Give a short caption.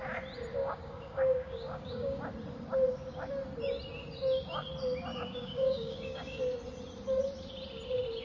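Wildlife ambience.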